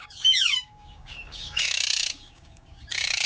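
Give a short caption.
Quaker parrot (monk parakeet) calling.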